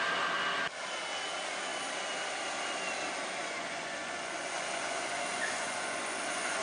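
New Holland T7.315 tractor's six-cylinder diesel working steadily under load while ploughing, with a thin whine gliding over the engine noise. Near the end the sound switches abruptly to a much louder, deeper engine rumble.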